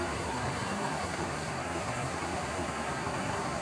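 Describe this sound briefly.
Siemens Charger diesel locomotive standing and idling: a steady engine hum.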